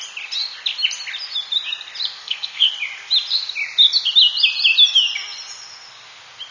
Suburban Forest Birds
The sound of birds singing in springtime in a suburban forest. It was recorded with the internal microphones of Sony PCM-D100 and then filtered to remove low-frequency rumble.
ambience, field-recording, birdsong, nature, spring, suburban, ambiance, birds, bird, forest